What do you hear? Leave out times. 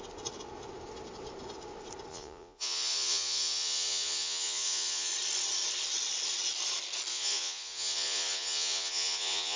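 Angle grinder with a wire brush wheel scrubbing the aluminium alternator housing to strip dirt and corrosion.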